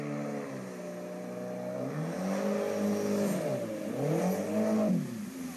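Jet boat engine revving up and down several times as the boat swings through hard turns close by, its pitch rising and falling, loudest about four and a half seconds in. A hiss of water spray from the jet rises under it.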